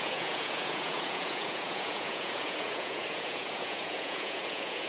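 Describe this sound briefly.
A rocky mountain stream rushing over boulders and small falls.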